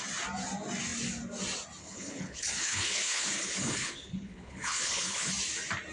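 Toothbrush scrubbing a wooden bed headboard, a scratchy rubbing with two longer, louder hissing stretches partway through.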